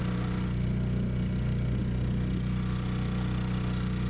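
Yamaha 3 hp outboard motor running steadily at an even pitch, pushing an inflatable boat under way.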